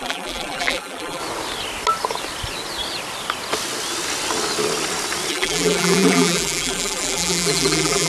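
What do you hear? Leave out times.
Rural summer outdoor ambience: insects and small birds chirping, broken by a few isolated sharp clicks.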